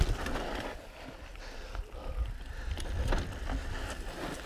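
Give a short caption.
Mountain bike riding fast down a dirt singletrack: wind buffeting the camera microphone, tyres rolling over dirt, and the bike rattling and clicking over bumps.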